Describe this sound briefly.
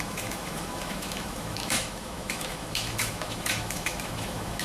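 Scattered small clicks and taps of hands handling a laptop's motherboard and internal parts as it is wobbled out among its cables, over a steady background hiss.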